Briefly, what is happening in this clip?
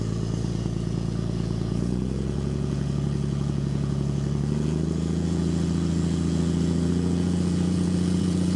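Volvo FH4 510 truck's 13-litre straight-six diesel revved loud through its short side-exit exhaust pipe.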